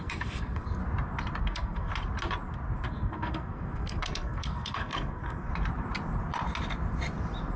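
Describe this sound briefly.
Metal hand tools and small metal parts clinking and clattering as they are handled, in irregular light clicks and knocks.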